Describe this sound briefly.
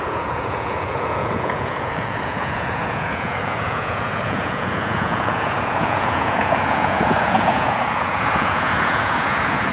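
Jet airliner engines heard from across the airfield.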